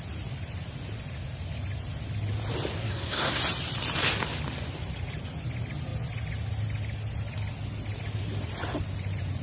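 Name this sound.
insects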